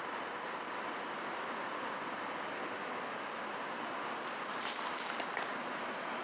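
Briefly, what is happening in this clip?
Mole cricket buzzing from its burrow: a loud, unbroken, steady high-pitched trill.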